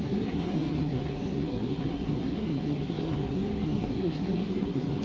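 JNR 115 series electric train running away into the distance: a steady low rumble with a faint constant hum.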